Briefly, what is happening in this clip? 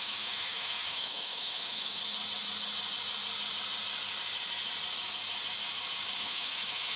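A homemade sawmill attachment's saw cutting timber into feather edge boards as they feed through.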